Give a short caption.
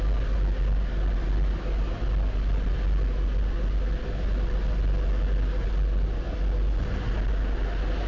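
Alstom MP-05 rubber-tyred metro train running, heard from on board: a loud, steady low rumble with faint steady tones above it.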